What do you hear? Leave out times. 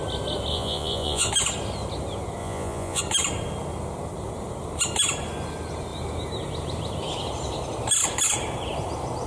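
Black woodpecker nestlings calling from the nest hole.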